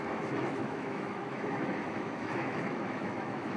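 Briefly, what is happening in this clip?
Cabin running noise of a JR East E233-6000 series electric commuter train under way: a steady rumble of wheels on rail.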